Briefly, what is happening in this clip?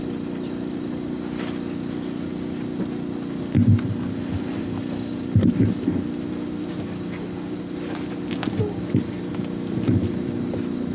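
Microphone being handled and passed between speakers: a handful of sharp bumps and knocks.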